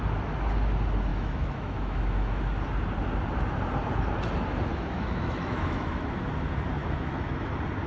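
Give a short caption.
Fire engine's motor running as the rig pulls out of the station, growing slowly louder.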